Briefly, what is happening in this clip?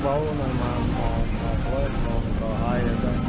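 A man's voice speaking over steady street traffic rumble.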